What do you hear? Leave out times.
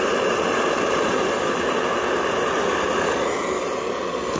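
Pressurized kerosene stove burner, fuelled with waste cooking oil, burning with a steady rushing roar.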